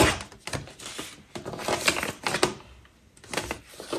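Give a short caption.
Kraft paper being slid and positioned on a Tonic Studios lever-arm guillotine paper trimmer, with soft rustling throughout.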